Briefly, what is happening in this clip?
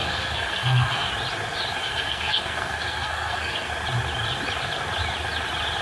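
Outdoor field ambience: a steady, high chirping chorus.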